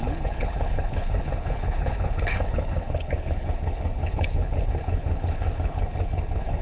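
A fishing boat's engine running steadily with a fast, even throb. A couple of light clinks of cutlery on plates come about two and a half seconds in and again about two seconds later.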